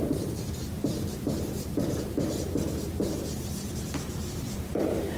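Dry-erase marker writing on a whiteboard: a string of short, faint strokes, about one every half second, as the letters are written out.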